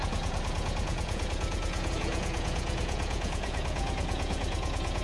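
Engine of a wooden motorboat running steadily under way, a fast, even chugging with a heavy low throb.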